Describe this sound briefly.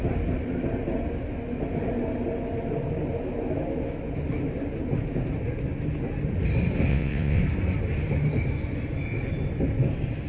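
Detroit People Mover automated train, a linear-induction-motor car on steel rails, running along its elevated guideway, heard from inside the car. There is a continuous wheel-and-rail rumble.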